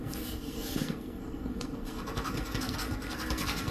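A coin scratching the coating off a paper scratch-off lottery ticket: a few separate strokes at first, then rapid, even back-and-forth scraping from about halfway through.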